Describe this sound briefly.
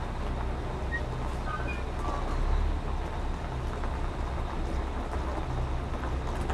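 Dump truck's diesel engine running with a deep steady rumble as the truck reverses slowly up a gravel driveway.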